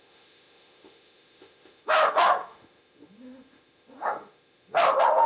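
Puppy barking in short bursts: a quick double bark about two seconds in, a smaller bark past four seconds, and another bark just after five seconds.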